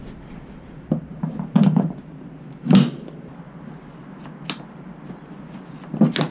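Separate knocks and clicks of hardware and hand tools being handled, about five in all, the loudest about three seconds in.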